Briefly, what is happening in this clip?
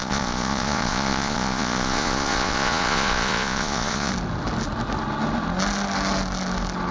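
Datsun 510 race car's four-cylinder engine running hard at high revs, heard from inside the cabin, its note holding steady between three brief dips in pitch at gear changes.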